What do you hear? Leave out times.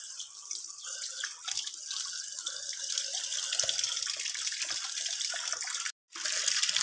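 Tap water running into a stainless-steel kitchen sink as whole sea fish are rinsed and handled by hand, with splashing.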